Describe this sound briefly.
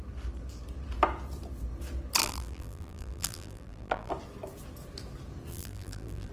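Crisp fried puri shells cracking: about half a dozen sharp, short cracks.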